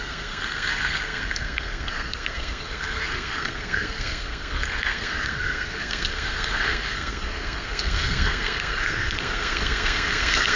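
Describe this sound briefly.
Racing kayak being paddled down a river: paddle blades dipping and splashing, with light clicks and water moving along the hull.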